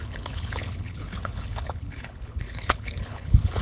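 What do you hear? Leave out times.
Hands digging and scooping through thick wet mud: irregular wet squelches, sucking pops and slaps, with muddy water trickling and sloshing.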